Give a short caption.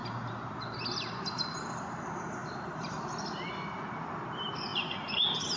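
Small songbirds singing: short, high twittering and chirping phrases that overlap one another.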